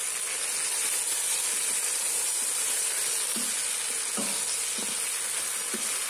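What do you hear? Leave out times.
Spiced chicken pieces sizzling in an Instant Pot's stainless steel inner pot while being stirred with a wooden spoon, a steady frying hiss with occasional light scrapes and knocks of the spoon against the pot.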